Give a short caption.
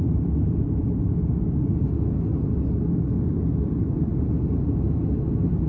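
Steady low rumble of an Airbus A330's engines and airflow, heard from inside the passenger cabin.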